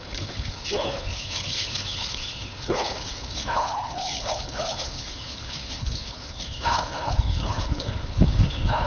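A dog barking in short, high yips, about five spread a second or two apart.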